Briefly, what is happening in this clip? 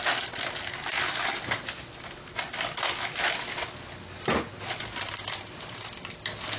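Packaging crinkling and rustling in gloved hands as a new set of two-stroke piston rings is unwrapped.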